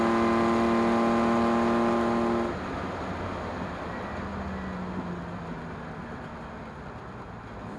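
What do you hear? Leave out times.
Endurance race car's engine heard from inside the cockpit under hard acceleration, its note climbing steadily.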